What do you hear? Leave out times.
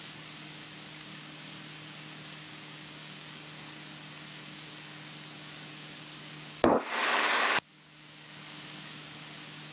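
Steady hiss of a light aircraft's cockpit intercom audio feed.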